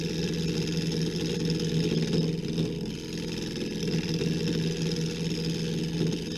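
WEN 3421 benchtop mini lathe running with a steady motor hum, while a hand-held turning tool on the tool rest cuts the spinning wood blank; the cutting noise swells and eases.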